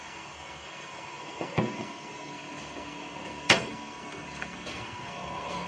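Steady hum with a faint whine from the Toyota Innova Zenix hybrid standing in electric mode with its petrol engine off. Two sharp knocks, about two seconds apart, come as the bonnet is handled and lowered.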